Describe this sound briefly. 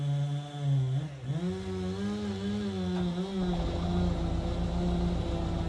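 Heavy equipment engine running at the work site.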